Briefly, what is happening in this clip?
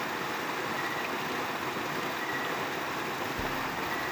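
River water pouring over a rock and churning in a small cascade: a steady rush of white water.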